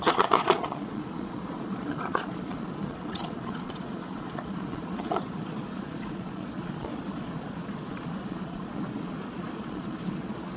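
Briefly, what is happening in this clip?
Water swirling steadily down a whirlpool vortex in a tank.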